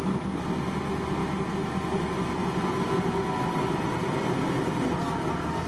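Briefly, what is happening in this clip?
Diesel railcar running along the line, heard from inside the passenger compartment: a steady low rumble of engine and wheels with whining tones from the drivetrain that change pitch a few times.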